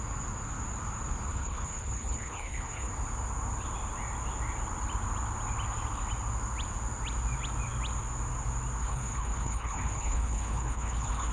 Soundscapes > Urban
AMBSubn-Summer Dawn in the Trailer Park, birds, crickets, nearby highway traffic, 530AM QCF Fairhope Alabama Zoom F3 with LCT 440 Pure
Dawn in the trailer park, Fairhope, Alabama. Birdsong, crickets, passing traffic on Highway 98. Summer morning. 5:30AM
crickets, dawn, birds, morning, birdsong, summer, field-recording, traffic, highway